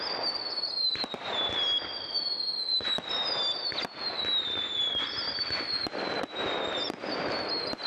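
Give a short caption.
A fireworks display: many sharp bangs of shells and comets being launched and bursting.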